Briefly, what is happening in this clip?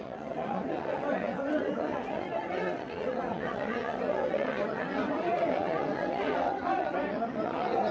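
Overlapping chatter of many people talking at once, a steady hubbub with no one voice standing out.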